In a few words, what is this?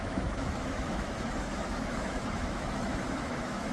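stream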